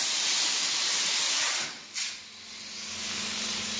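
Aerosol spray can spraying paint: a loud steady hiss for nearly two seconds that stops, a brief short squirt, then a quieter hiss with a steady low hum underneath.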